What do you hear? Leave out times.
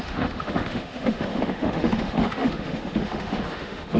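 Mountain bike clattering over a rough, rocky descent: a dense run of irregular knocks and rattles from the tyres and bike hitting stones, over a low rumble.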